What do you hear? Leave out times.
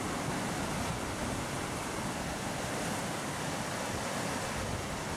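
Steady rush of a fast river running high with snowmelt, churning white over rocks.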